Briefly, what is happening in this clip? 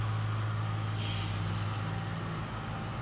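A truck engine idling, a steady low hum that holds even throughout.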